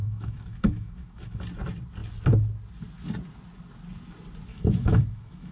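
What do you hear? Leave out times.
Domestic white rabbits shuffling about and nibbling a cabbage leaf in a glass enclosure: irregular soft clicks and knocks, some sharp, over a low steady hum.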